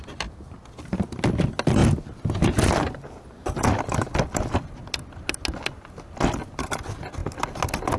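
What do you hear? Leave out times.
Handling noise from the LEGO Technic rappelling vehicle.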